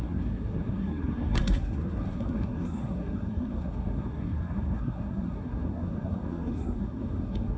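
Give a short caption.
Steady engine and road rumble of a car, heard inside the cabin while driving.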